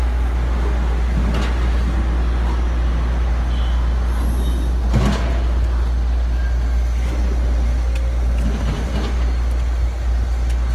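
A truck's engine running steadily with a deep, even rumble. A few brief scrapes and knocks sound over it.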